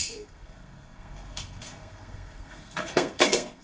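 Short knocks and clunks from handling tools and a bicycle in a workshop: a click just after the start, a couple of faint knocks, then a quick cluster of sharper knocks about three seconds in.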